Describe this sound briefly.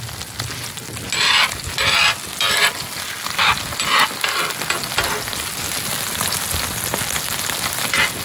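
Fish pieces shallow-frying in oil on a wide flat iron pan, a steady sizzle.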